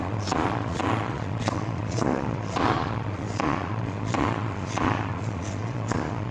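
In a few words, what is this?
knife chopping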